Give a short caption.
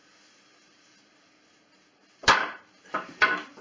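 Wooden boards knocking against each other and the floor as they are shifted about.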